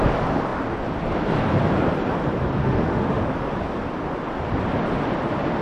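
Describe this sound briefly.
Wind blowing across the microphone with a low, steady rush, over small sea waves washing against the shore.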